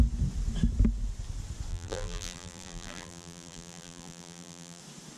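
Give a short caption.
Hand digging and scooping in wet mud at a mud-crab burrow.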